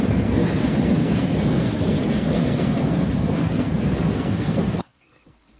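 Freight train running past: a loud, steady rumble that cuts off abruptly about five seconds in.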